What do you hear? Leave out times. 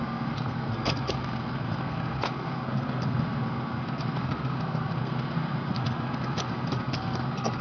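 Spoon and fork clinking and scraping against a plate of rice in sharp, irregular clicks, over a steady background hum.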